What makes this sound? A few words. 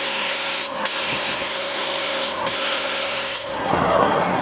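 spray gun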